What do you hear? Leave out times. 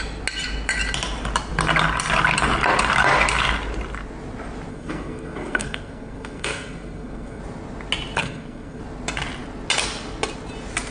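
Long metal spoon stirring iced coffee in a tall drinking glass, clinking against the glass and ice cubes in scattered runs of sharp clinks.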